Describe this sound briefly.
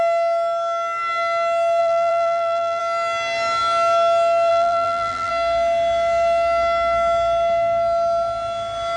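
Federal Signal 2001 DC rotating outdoor warning siren sounding a steady single-pitch tone.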